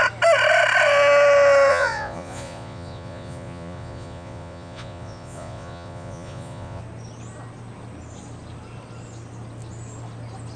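A rooster crowing once: a short opening note, then one loud, drawn-out cock-a-doodle-doo that drops in pitch at its end, lasting about two seconds.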